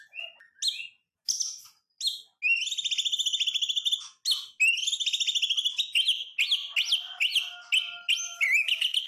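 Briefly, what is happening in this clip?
White-rumped shama (murai batu) singing in full voice: long runs of rapid, rattling trilled phrases and sharp whistles, broken by three short pauses.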